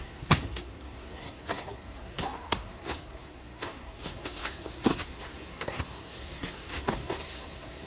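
Hoes striking soil and tree roots while digging around a tree: irregular chopping knocks and scrapes, a few of them sharp, with the hardest strikes just under half a second in and about four and a half seconds in.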